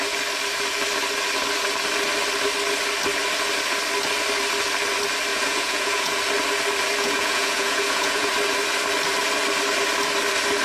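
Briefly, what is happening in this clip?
A steady, noisy drone with several held tones that grows slowly louder.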